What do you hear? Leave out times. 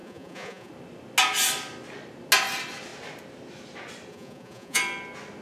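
A metal curd knife knocks against a stainless steel stockpot while cutting a set mozzarella curd into cubes.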